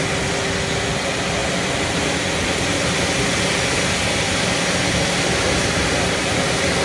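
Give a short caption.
Engine of a 100 HP rubber-tracked paddy tractor running steadily as it pulls a rotary tiller through flooded mud, growing steadily louder as the tractor comes closer.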